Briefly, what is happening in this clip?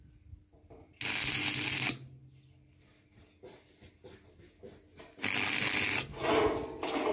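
Electric arc welding on steel sheet.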